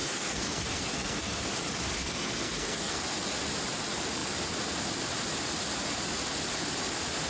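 Waterfall rushing steadily, an even hiss without breaks.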